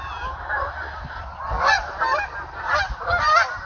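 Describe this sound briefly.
A large flock of Canada geese honking as they fly over, a dense chorus of many overlapping calls without a break.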